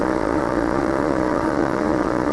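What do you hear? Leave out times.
Steady background hum with a faint hiss, even throughout: room tone and equipment hum picked up by the microphone.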